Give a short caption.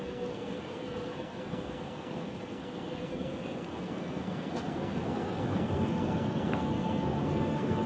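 Airbus A380 engines heard from inside the cabin.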